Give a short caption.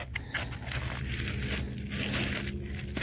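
Crinkling and rustling of a plastic bag as it is handled and wrapped in shallow water, in irregular crackly bursts.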